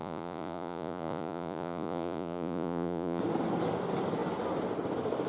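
Steady din of a busy railway station concourse: many people walking, with the hall's echo and rail noise blended together. It grows slightly louder about halfway through.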